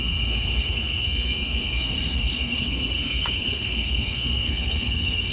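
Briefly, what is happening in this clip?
Chorus of crickets and other insects trilling steadily: one continuous high trill, with a higher, rhythmically pulsing chirp layered over it.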